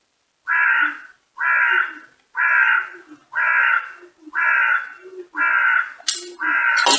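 A crow cawing seven times, about one caw a second, evenly spaced. Near the end a single sharp knock, louder than the caws, cuts in.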